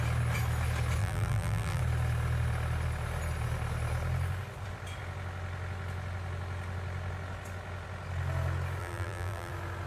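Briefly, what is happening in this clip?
Mahindra 475 DI tractor's four-cylinder diesel engine running steadily while driving a rotavator through the soil.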